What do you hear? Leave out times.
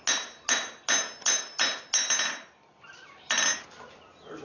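Blacksmith's hand hammer striking iron on an anvil.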